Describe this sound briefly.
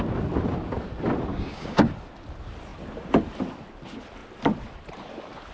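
Canoe being paddled: water rushing and splashing along the plastic hull.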